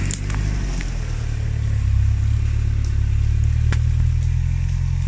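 Off-road 4x4's engine running steadily as the vehicle is manoeuvred, a low drone that swells slightly about one and a half seconds in. A couple of sharp clicks sound over it.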